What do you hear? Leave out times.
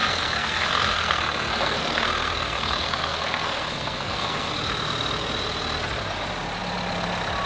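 Dacia Duster SUV engines running steadily at low speed as the cars crawl off-road.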